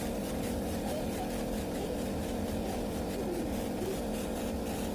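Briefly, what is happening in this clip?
Air compressor running steadily for a paint spray gun: a constant hum and hiss with a fast, even pulsing.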